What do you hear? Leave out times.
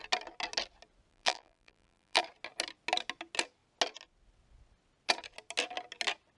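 A pair of deer antlers rattled together in several bouts of rapid clacking and grinding, with short pauses between them, a hunter's rattling to imitate two bucks sparring and draw a buck in.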